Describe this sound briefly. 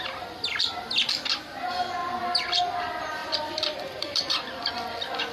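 Several caged budgerigars chattering: a steady stream of quick, sharp chirps mixed with soft warbling.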